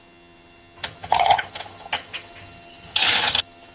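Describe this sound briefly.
Hot oil sizzling in a metal kadai as a tempering of seeds and dal fries, in several short stretches that start and stop abruptly.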